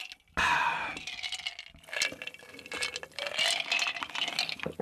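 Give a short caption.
Close-miked eating sounds: a person slurping a spoonful of stew and chewing with wet mouth noises.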